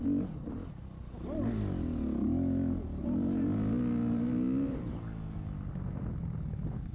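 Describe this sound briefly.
Husqvarna dirt bike's engine revving up and down under throttle on a rough trail, its pitch rising and falling in repeated surges.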